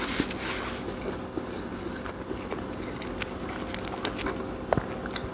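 Steady low hum in a quiet room, with a few soft clicks and taps; a sharper click comes about four and a half seconds in.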